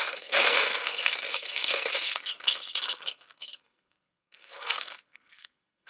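Small pebbles poured from a cloth bag into a metal cooking-pot lid: a dense clatter of stones on metal for about four seconds, then a few short bursts of sound as the stones are settled by hand and the bag handled.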